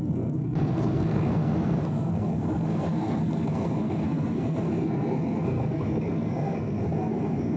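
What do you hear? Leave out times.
Steady jet airliner cabin noise in cruise: a dense low rumble of engines and airflow.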